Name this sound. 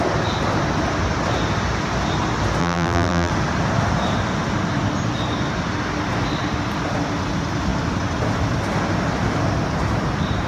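traffic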